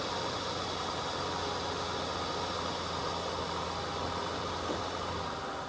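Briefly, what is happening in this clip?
Off-road vehicle's engine running at low, steady revs while it crawls a rough trail.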